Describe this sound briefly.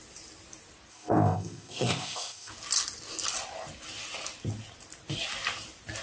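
Hands kneading a stiff flour-and-water dough in a plastic bowl.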